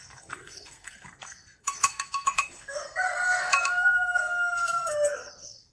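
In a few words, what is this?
rooster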